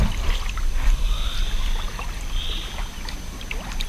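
Shallow water sloshing and splashing lightly around a hand releasing a small croaker, with scattered drips and small ticks over a low rumble.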